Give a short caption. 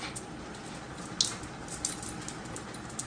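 Dogs' claws clicking and skittering irregularly on a tile floor as they scramble and turn.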